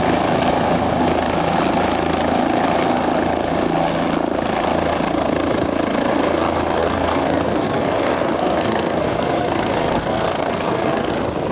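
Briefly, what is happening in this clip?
Bell 407GX helicopter's single turbine engine and four-blade main rotor running steadily on the ground. It lifts off into a low hover late on.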